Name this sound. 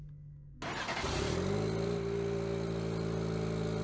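truck engine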